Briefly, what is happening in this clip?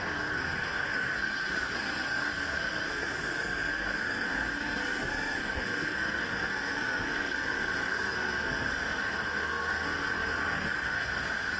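Racing go-kart running laps: a loud, steady high-pitched whine, with a fainter drive note rising and falling beneath it.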